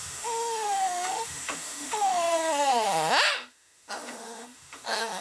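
A small dog whining in long cries that bend up and down in pitch, over the buzz of electric dog clippers. Everything drops out briefly just past the middle.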